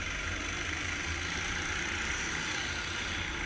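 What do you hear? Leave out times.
Go-kart engine running at racing speed, heard from an onboard camera.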